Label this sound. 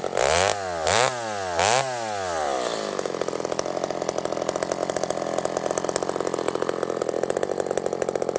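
chainsaw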